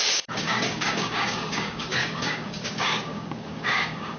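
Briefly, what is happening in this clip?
Dry-aged rib steak sizzling in a hot pan.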